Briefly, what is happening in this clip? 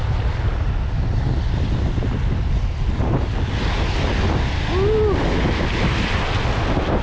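Strong wind buffeting the microphone in a steady low rumble over a rushing hiss.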